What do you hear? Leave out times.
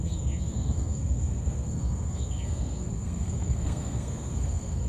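Forest ambience.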